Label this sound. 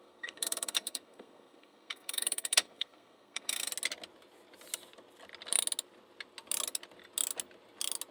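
ratchet wrench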